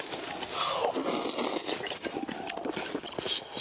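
Close-up slurping and chewing of braised lamb intestines eaten like noodles from a bowl with chopsticks, with light clicks and clinks throughout.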